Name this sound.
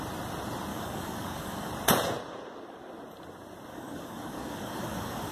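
rifle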